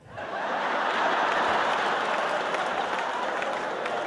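A large audience laughing and applauding, swelling up about half a second in after a punchline and holding steady.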